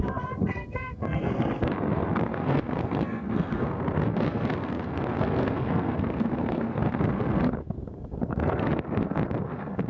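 Wind buffeting the microphone hard aboard a boat at sea, a loud, rough rush that eases for a moment near the end. A high voice calls out briefly about a second in.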